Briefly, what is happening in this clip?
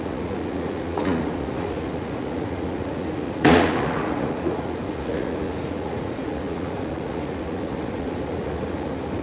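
A leather tool bag loaded with tools slammed down on a wooden workbench.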